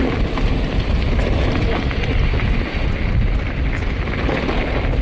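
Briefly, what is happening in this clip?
Mountain bike rolling downhill on a gravel forest track: tyres crunching and crackling over loose stones, the bike rattling over bumps, and wind buffeting the action camera's microphone.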